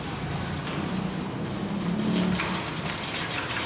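Steady low rumbling background noise, with a few faint clicks in the second half.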